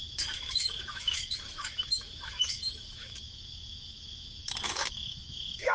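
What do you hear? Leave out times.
Crickets chirring steadily.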